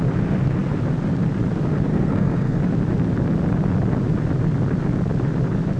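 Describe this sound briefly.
Explosion rumble on an old film soundtrack, accompanying the atomic bomb blast.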